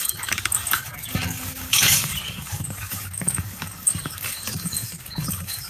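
Footsteps of a walker and several dogs on the wooden planks of a footbridge: an uneven clatter of hollow thuds and knocks, with a sharp knock about a second in and a louder scuffing clatter about two seconds in.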